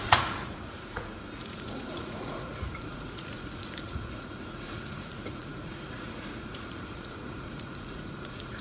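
A sharp click just after the start, then faint soft squishing and light scraping as cooked masala vegetables are spooned from a non-stick pan onto a plate with a silicone spatula.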